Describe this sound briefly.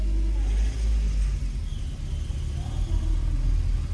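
Car's engine and tyres rumbling, heard from inside the car as it pulls away from a parking-garage gate onto a concrete ramp.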